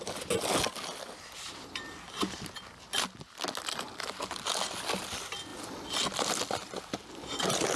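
Barking spud striking and scraping a dead, beetle-killed yellow pine log, knocking off loose bark in irregular cracking, crunching strokes, about a dozen of them, with a longer scrape near the end. The bark comes away easily because the tree has died and the bark is slipping off the wood.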